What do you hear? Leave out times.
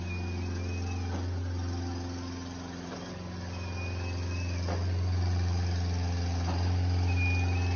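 Schwing SP305 trailer concrete pump running steadily under a hydraulic pressure test.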